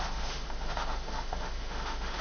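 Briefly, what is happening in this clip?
Pen scratching on paper in a series of short strokes as lines are drawn.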